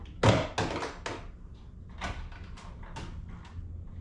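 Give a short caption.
Scattered knocks, clicks and rattles of hands working on a ceiling-mounted garage door opener's power cord and plastic parts.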